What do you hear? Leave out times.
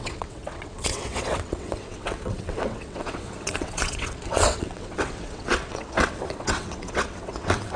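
Close-up eating sounds of two people: chewing and crunching of food, with frequent short sharp clicks of wooden chopsticks against ceramic bowls and dishes.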